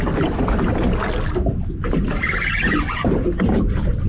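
Small boat at sea: a steady low rumble with water sloshing against the hull and a few knocks.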